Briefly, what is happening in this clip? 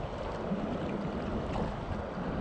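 Steady rush of shallow river water flowing past, with a couple of faint ticks.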